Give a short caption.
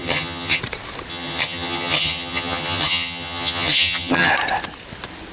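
Scattered sharp knocks and clacks of stone on stone, at irregular intervals, as a small sledgehammer strikes and breaks rocks and loose stones are handled.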